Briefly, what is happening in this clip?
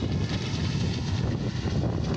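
Wind buffeting the phone's microphone: a loud, steady, gusting rumble with hiss above it.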